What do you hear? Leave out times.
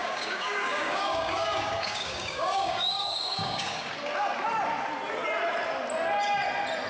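Handball game sounds in an echoing sports hall: the ball bounces on the hardwood court while players and spectators shout and chatter.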